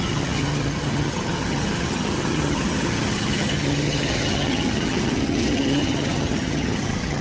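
A motor vehicle engine running steadily close by: a continuous low rumble.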